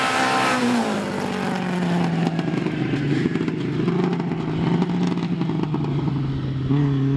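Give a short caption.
Lada 2107 rally car's four-cylinder engine at high revs, its pitch climbing and dropping through gear changes.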